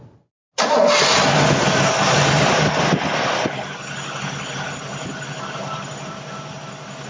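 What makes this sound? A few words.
car engine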